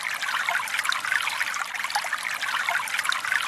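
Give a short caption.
Water flowing gently in a steady, even trickle, with fine bubbling and splashing detail throughout.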